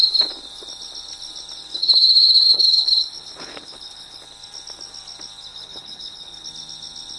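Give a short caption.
Night insects, crickets among them, chirping in fast-pulsed high trills throughout.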